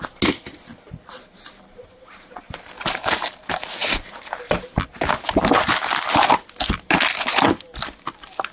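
Plastic shrink wrap on a hockey card box being slit with a box cutter, then torn off and crumpled in the hands: a few sharp clicks at first, then a long stretch of crinkling and crackling, loudest near the end.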